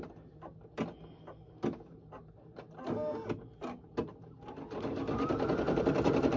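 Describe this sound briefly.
Brother PE800 embroidery machine stitching, a rapid needle rattle with a motor whine that shifts up and down in pitch.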